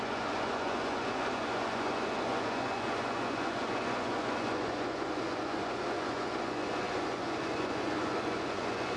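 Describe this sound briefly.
Narrow-gauge Lxd2 diesel locomotive's engine idling steadily.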